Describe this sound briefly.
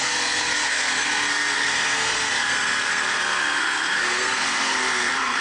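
Small battery-powered jigsaw-style carving saw cutting through a pumpkin.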